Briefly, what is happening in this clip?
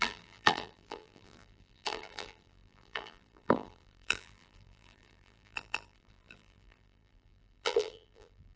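Metal serving spoons clinking and scraping against plates and serving bowls as food is dished out, in irregular sharp knocks with short gaps between them.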